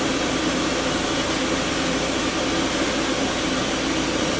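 Glassworking bench torch burning with a steady rushing noise.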